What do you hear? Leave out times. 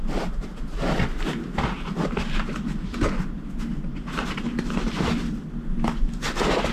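Stiff beeswax-waxed cotton fabric being handled and folded, giving faint, irregular crinkling and rustling.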